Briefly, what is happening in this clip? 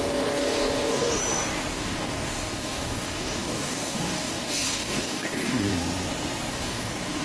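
Doosan DNM400 vertical machining center with its spindle running.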